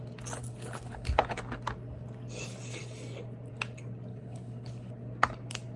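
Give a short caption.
King crab leg shells being cracked, picked apart and scraped with a knife: scattered sharp cracks and clicks.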